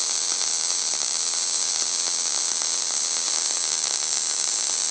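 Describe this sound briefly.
MIG/MAG short-arc welding on 0.8 mm steel sheet with 0.6 mm SG2 wire under an 82/18 argon–CO2 mix: the arc gives a steady hiss, mostly high-pitched.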